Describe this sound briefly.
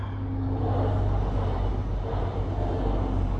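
A regional diesel train sounds a short horn blast as it nears a level crossing.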